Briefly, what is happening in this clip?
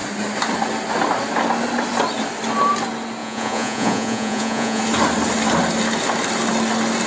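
Steel crawler track chains rolling over a concrete floor topped with NEODUR HE 65 metallic hard aggregate, the track plates clanking and grinding against the surface.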